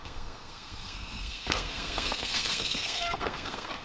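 Mountain bike tyres rolling and skidding over wet, sloppy trail dirt: a loud, crackling hiss of mud and grit under the wheels, with a sharper crack about halfway through.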